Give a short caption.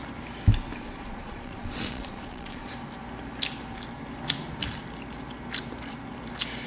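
Eating sounds.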